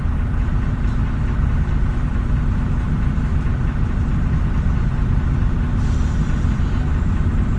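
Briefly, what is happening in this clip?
Irisbus Agora S city bus's diesel engine idling steadily, heard from inside the cabin.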